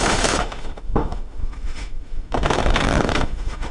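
A tarot deck being shuffled by hand: one spell of shuffling at the start and another a little past the middle, with a single tap between them.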